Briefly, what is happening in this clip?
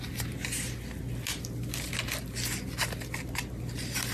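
Pages of a chunky handmade paper-tag journal being turned and handled: stiff layered paper rustling and crinkling in short bursts, with a few sharp taps and clicks. A steady low hum runs underneath.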